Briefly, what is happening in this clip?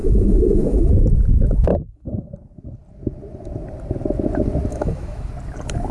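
Muffled underwater sound picked up by a GoPro in its waterproof housing: dull rumbling and gurgling water movement with scattered small clicks and knocks against the housing.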